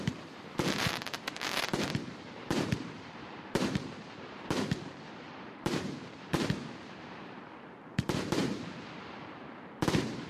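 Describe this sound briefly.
A 36-shot, 1.25-inch consumer firework cake firing.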